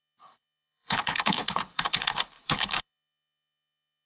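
A quick run of sharp clicks, about fifteen in two seconds, with a brief pause before the last few; they stop about three seconds in.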